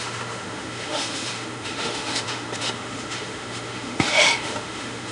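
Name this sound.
dishes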